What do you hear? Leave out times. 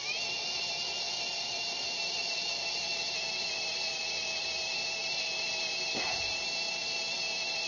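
Cordless drill running a 13 mm bit into a boiler's metal flue pipe.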